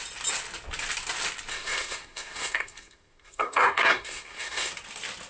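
Small metal nuts and bolts clinking and shifting inside a clear plastic bag as it is handled, with crinkling plastic; a louder clatter about three and a half seconds in.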